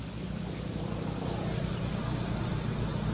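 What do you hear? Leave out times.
Steady, high-pitched insect buzzing.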